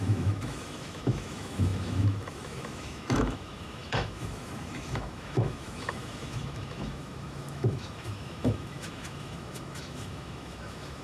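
A small steel blade being worked by hand on a sharpening stone: irregular clicks and taps of steel against the stone, with one louder knock about four seconds in. A faint steady high whine runs underneath.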